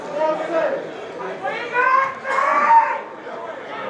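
Speech only: raised voices calling out, loudest in a stretch about two to three seconds in.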